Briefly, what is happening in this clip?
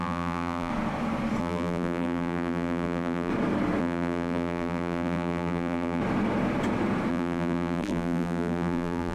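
Large farm tractor's diesel engine running steadily, heard from inside the cab, after a jump start on a dead battery.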